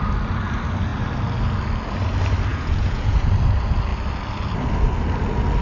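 Wind buffeting the camera microphone: a steady, low rumbling noise.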